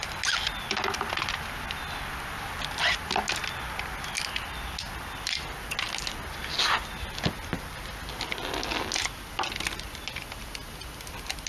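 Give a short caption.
Pliers pulling the slot wedges out of a burned-out compressor motor stator: scattered clicks and short scrapes as the wedges come free and are dropped.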